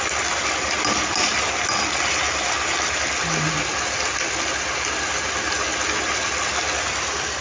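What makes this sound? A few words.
frying pan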